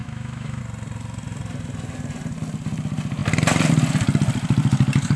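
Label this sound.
engine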